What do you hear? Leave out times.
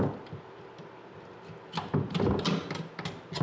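Scraping boiled meat off a bear's jawbone by hand.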